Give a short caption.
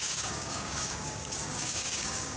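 Dry sand clumps crunched and crumbled by hand, the loose grains pouring and trickling down onto a heap of sand in a series of short gritty bursts.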